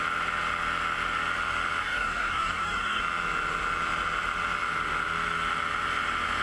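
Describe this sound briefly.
Paramotor's Yamaha JR120 engine and propeller running at a steady throttle in flight, a loud, even drone.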